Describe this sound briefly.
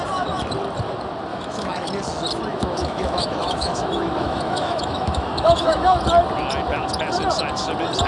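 A basketball being dribbled on a hardwood court, with players' voices calling out in a sparsely filled arena.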